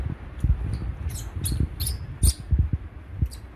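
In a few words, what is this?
monkey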